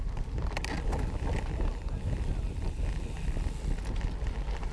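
Wind buffeting the onboard camera's microphone and a steady low rumble from a cyclocross bike riding over bumpy grass, with a few sharp rattling clicks in the first second.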